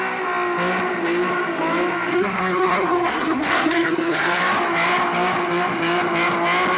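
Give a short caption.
Infiniti G35's 3.5-litre V6 revved up and held at high revs while the car spins, its tyres squealing.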